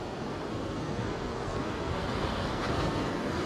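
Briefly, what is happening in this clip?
Sea surf washing and breaking against a rocky shore, a steady rushing with wind on the microphone.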